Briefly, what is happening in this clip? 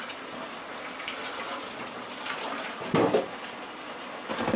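Pork and vegetables sizzling in a stainless steel frying pan as they are stir-fried. About ten sharp clinks and knocks of utensils against the pan cut through the steady sizzle.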